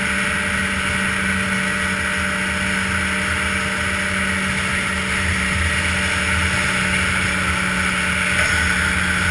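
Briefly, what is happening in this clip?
Ski-Doo touring snowmobile's engine running at a steady cruise along a packed trail, heard from the rider's seat: an even drone that holds its pitch, over the hiss of the track and snow.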